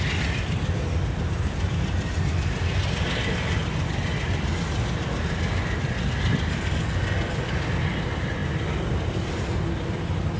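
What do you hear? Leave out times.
Norfolk Southern covered hopper cars rolling past: a steady low rumble of steel wheels on rail.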